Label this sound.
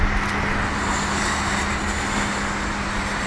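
door chime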